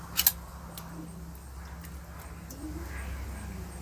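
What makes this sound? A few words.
fork and can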